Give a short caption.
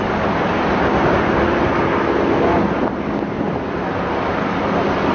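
A steady, low engine hum mixed with wind noise on the microphone.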